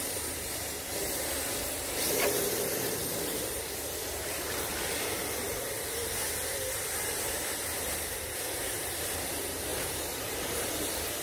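Steady hiss of RC drift cars' tyres sliding across a tiled floor, with a short sharp click about two seconds in.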